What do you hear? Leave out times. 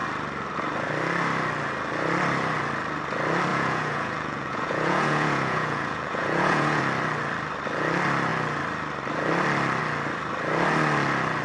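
Matchless G50 500cc single-cylinder racing engine held at a fast idle and blipped on the starting grid.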